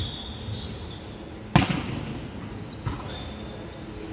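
Volleyball play on a hard indoor court: a high sneaker squeak fading out at the start, then a single sharp slap of a hand hitting the volleyball a little under two seconds in, the loudest sound, followed about a second later by a softer hit and brief squeaks.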